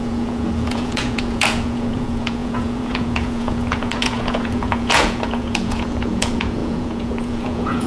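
Plastic snack bag being slowly picked open by hand, giving scattered small crinkles and clicks, with one sharper crackle about five seconds in. A steady low hum runs underneath.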